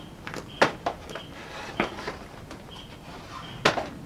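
Knocks and bumps of a wooden lumber frame being handled and turned over, with three sharp knocks about a second apart and the loudest near the end.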